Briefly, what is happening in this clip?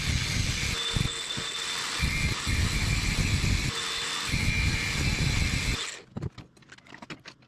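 DeWalt angle grinder running at full speed with a steady high whine, its disc grinding a flat iron bracket bar.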